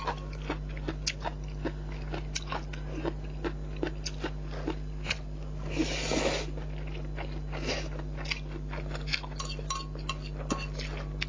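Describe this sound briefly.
Mukbang eating sounds: chopsticks clicking and scraping against a ceramic bowl, with noodles slurped and chewed in several longer bursts, over a steady low hum.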